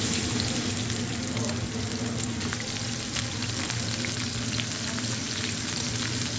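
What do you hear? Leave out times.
Red snapper fillets sizzling in hot olive oil in pans over high heat, a steady frying hiss with fine crackles throughout as the seasoned side sears.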